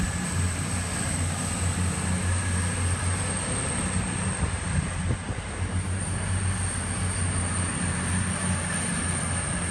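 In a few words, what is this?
diesel train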